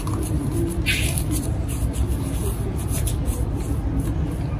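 Hands rubbing and pressing fabric padding into the lining of a small plastic helmet: soft, irregular rustling and scraping over a steady low hum.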